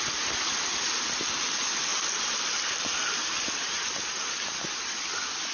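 Water rushing over the rocks of a shallow river and a small waterfall: a steady, even hiss of flowing water.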